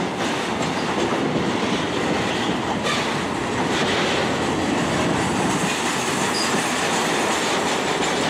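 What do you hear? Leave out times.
Loaded container flat wagons of a freight train rolling past close by: steel wheels running over the rails with a steady noise and a clickety-clack of short clicks as the wheel sets cross the rail joints.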